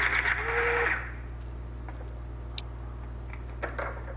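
Powered hydraulic crimping tool running with a fast, even mechanical chatter as its ram compresses a copper grounding connector onto a ground rod and wire, with a brief shift in pitch about half a second in that marks the crimp reaching full pressure; the motor cuts off suddenly about a second in. A few light clicks follow near the end.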